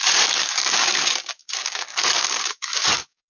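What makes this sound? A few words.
plastic bag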